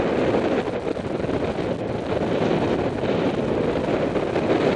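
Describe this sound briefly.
Cyclocross bike ridden fast over bumpy grass: a continuous rattling clatter of the bike and mount over rough ground.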